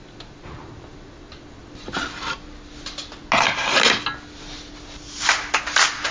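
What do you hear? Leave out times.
Aluminium mess tin (BUNDOK two-go hangō) clattering as its inner tray of frozen vegetables is set into it.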